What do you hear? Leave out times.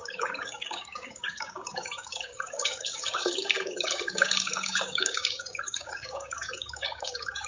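Small pond waterfall: water pouring from a spillway spout into a koi pond, a continuous splashing of falling water.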